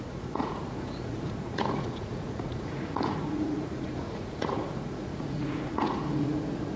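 Tennis ball struck back and forth by racquets on a clay court, starting with a serve: about six sharp hits spaced roughly a second and a half apart, as in a baseline rally.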